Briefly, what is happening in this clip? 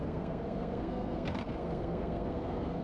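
Go-kart engine running hard through a lap, its pitch rising and falling again and again as the throttle opens and closes through the corners.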